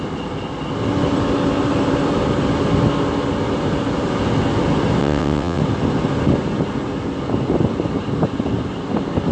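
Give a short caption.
Boat's engine running steadily underway, a constant hum over the wash of water churning along the hull.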